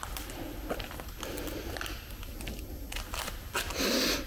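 Scattered small clicks and crunches of footsteps and handling among debris on a littered floor, with a louder rustling crunch about four seconds in.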